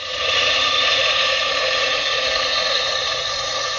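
A Darex bench sharpener's thin abrasive disc grinds a TIG tungsten electrode spun in a cordless drill chuck. It makes a steady, high grinding hiss over a motor whine, building up in the first half second and then holding even.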